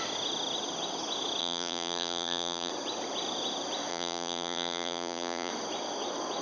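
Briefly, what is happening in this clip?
Steady chorus of insects buzzing and trilling in several high-pitched layers, with a few brief bird chirps scattered through.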